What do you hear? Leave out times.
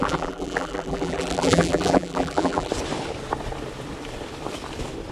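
Evo OMW rigid fat bike being ridden over rock and dry leaves: big fat tires rolling, with many small knocks and rattles from the bike and wind noise on the microphone.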